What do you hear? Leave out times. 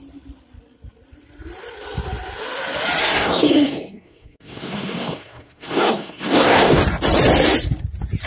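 The electric motor and drivetrain of a Redcat Everest 10 RC crawler truck whine in bursts of throttle, with the tyres scrabbling on gravel.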